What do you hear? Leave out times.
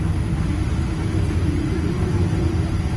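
Cabin noise of a Boeing 787-8 taxiing after landing: the steady low rumble of its GEnx-1B engines at idle with a steady hum, and passengers talking in the background.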